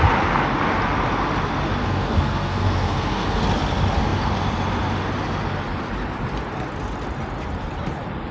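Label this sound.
traffic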